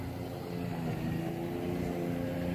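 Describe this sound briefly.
Outboard boat engine idling, a steady low hum at an even pitch.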